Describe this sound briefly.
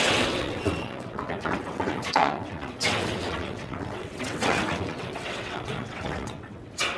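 Irregular knocks, bangs and rattles from the steel crates of a loaded cattle road train, with cattle shifting inside, and a few short bursts of hiss.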